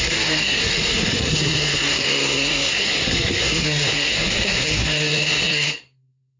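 Electric angle grinder with an abrasive sanding disc running and grinding against the wooden guitar neck blank, a steady motor whine under the rough scraping of the disc on the wood, shaping the neck. It cuts off suddenly about five and a half seconds in.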